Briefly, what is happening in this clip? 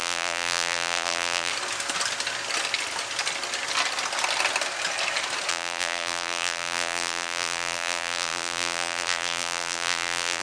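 Lego Great Ball Contraption modules running: many small plastic Lego balls clattering and rattling through plastic lifters, tracks and paddle wheels, with the Lego motors and gearing running under it in a steady whine.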